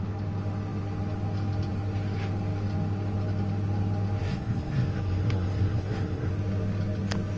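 Protherm Lynx 24 kW wall-hung gas boiler running: a steady low hum, with a few faint ticks.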